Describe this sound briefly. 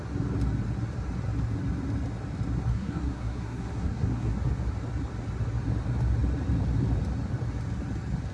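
Steady low rumble of a car driving along, heard from inside the cabin.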